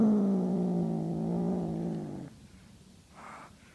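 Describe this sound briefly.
Tonkinese kitten growling over a feather toy held in its mouth.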